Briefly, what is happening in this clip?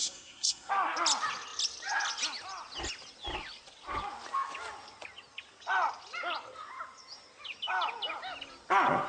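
A baboon troop giving alarm calls at a leopard.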